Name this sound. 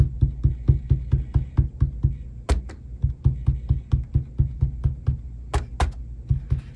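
stencil dabbing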